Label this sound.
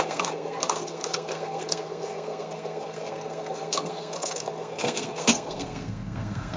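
power tool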